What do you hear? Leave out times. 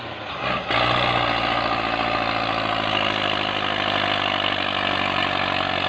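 Diesel farm tractor engine running hard under heavy load while hauling a loaded sugarcane trailer.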